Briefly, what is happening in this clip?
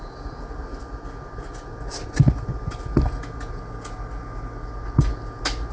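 Hot air rework gun running with a steady fan hum and hiss and a faint high whine, while tweezers and the laptop motherboard click and tap against the work mat.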